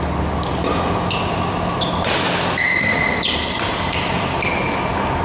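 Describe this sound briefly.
Badminton rackets striking a shuttlecock in a doubles rally.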